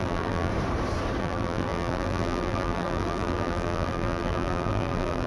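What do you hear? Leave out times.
Sapporo Namboku Line rubber-tyred subway car heard from inside while running between stations: a loud, steady rumble and rush of running noise.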